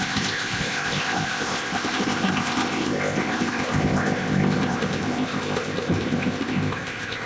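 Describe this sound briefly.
Toilet cistern refilling through its fill valve after a flush.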